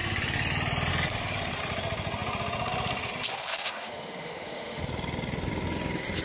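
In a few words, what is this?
engine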